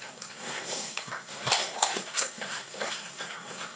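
English bull terrier sniffing and snuffling at the floor: short, irregular, quiet nasal noises.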